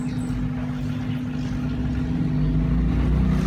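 Hot air blower (heat gun) running steadily with a whirring hum, blowing hot air over a phone's cracked display to loosen it for removal; it gets a little louder toward the end.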